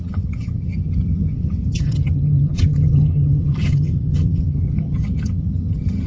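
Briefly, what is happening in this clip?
A man biting into and chewing a burger, with wet mouth clicks and crunches.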